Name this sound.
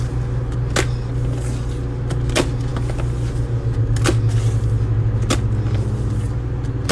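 soap paste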